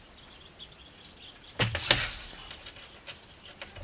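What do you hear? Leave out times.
Handheld power tool run in short bursts at the sheet-metal wall.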